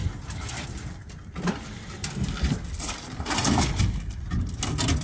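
Hollow concrete blocks being lifted, knocked together and set down on a truck's metal bed, with footsteps on the bed: a series of irregular knocks and scrapes.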